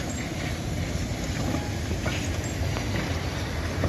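Baldwin 2-8-0 narrow-gauge steam locomotive moving slowly: a steady low rumble with a few faint knocks.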